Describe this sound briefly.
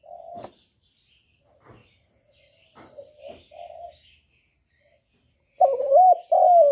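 Male spotted dove cooing close by.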